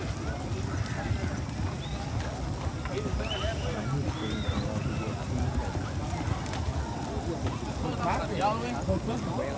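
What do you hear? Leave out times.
Horses moving on a dirt arena, their hoofbeats under a background of crowd voices and shouts.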